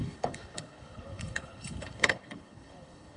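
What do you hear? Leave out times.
A bunch of keys jingling on a remote key fob, with several short sharp clicks.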